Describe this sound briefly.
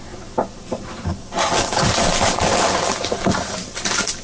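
Clear plastic bag crinkling and cardboard packaging rustling as a bagged camera is lifted out of its box.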